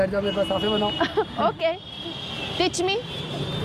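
People talking, with street noise in the background.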